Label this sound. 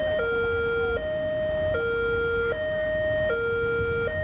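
level crossing alarm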